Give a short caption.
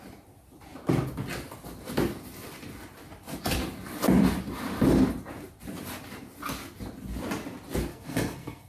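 A knife slitting the packing tape on a cardboard box: irregular bursts of scraping, tape tearing and the cardboard knocking and rustling.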